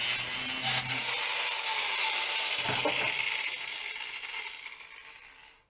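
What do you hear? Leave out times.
Angle grinder fitted with a metal-cutting disc slicing through a plastic jerrycan: a steady high hiss over the motor's whine, the low hum coming and going as the cut is worked.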